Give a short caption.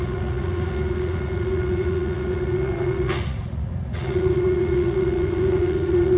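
Electric overhead hoist motor running with a steady hum while moving a suspended boat hull.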